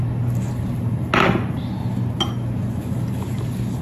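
A single sharp clink of a hard utensil or dish about a second in, with a brief ring, then a fainter tick about a second later, over a steady low hum.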